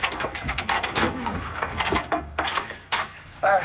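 A heavy door being unlocked and opened, with clicks and clatter through the first few seconds. A short voice is heard near the end.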